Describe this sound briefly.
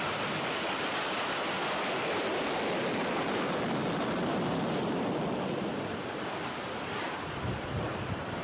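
Sukhoi Su-33 jet engines: first a whine of several high steady tones over a lower hum.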